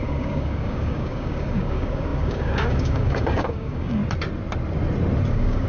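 Steady low rumble of road traffic and vehicles, with a quick run of sharp clicks and knocks about three seconds in and a couple more shortly after.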